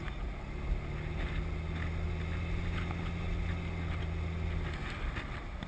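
Tour Jeep's engine running with a steady low drone as it drives, over road and wind noise; the engine note drops away about five seconds in.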